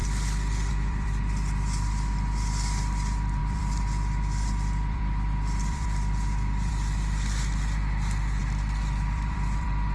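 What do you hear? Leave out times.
Diesel engine of large harvest machinery running steadily at a constant speed, a deep drone with a steady high whine over it and short bursts of hiss.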